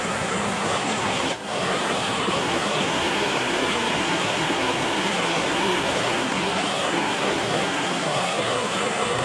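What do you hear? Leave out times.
Small Appalachian mountain stream cascading over rocks: a steady rush of water.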